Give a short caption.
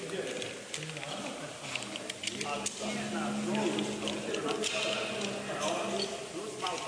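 Metal rope-access hardware being handled: carabiners and devices clicking and clinking in short, irregular taps, with rope and harness rustling. Indistinct voices run underneath.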